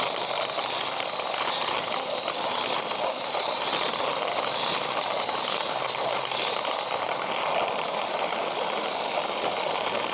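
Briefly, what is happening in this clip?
Battery-powered Plarail toy train running along plastic track, heard up close from on board: a steady rattling clatter of its wheels and gearbox, full of small clicks.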